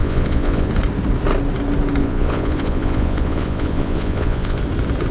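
Road noise from a car driving in city traffic: a steady rush of tyre and wind noise, with a low steady hum for a couple of seconds near the start.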